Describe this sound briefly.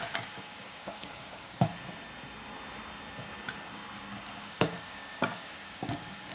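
Plastic K'nex rods and connectors being handled and snapped together: irregular small clicks and taps, a few sharper than the rest, as pieces are fitted and set down on a wooden table.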